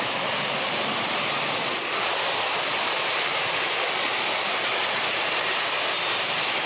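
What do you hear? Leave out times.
Steady outdoor background hiss.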